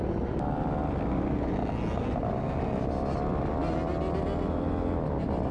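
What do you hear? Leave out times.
2009 Suzuki DR-Z400SM single-cylinder supermoto engine running under the rider as the bike accelerates.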